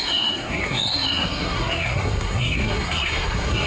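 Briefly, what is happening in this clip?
Steady wash of waves and wind on a beach.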